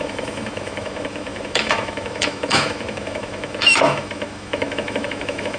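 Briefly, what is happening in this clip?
Small bench mill running with a drill bit cutting into a metal block: a faint steady machine hum with a fast fine chatter, broken a few times by short sharp squeaks and clicks from the cut.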